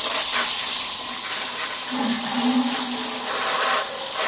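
Kitchen tap running steadily as a sauce bottle is rinsed under it, the water shutting off near the end.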